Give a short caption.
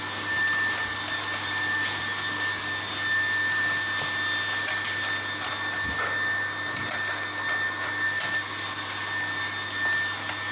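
Sugar-glazed bacon sizzling on a hot foil-lined baking tray fresh from the oven: a steady hiss with scattered sharp pops and crackles of spitting fat, over a faint steady high whine.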